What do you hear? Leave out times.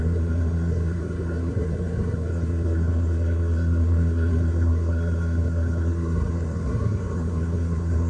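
Steady cabin drone of a Boeing 717-200 in flight, its tail-mounted Rolls-Royce BR715 turbofans giving a deep rumble with several steady tones on top, swelling and easing slightly.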